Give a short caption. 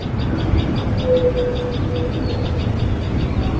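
Crickets chirping in a fast, even, high-pitched pulse over a low rumble.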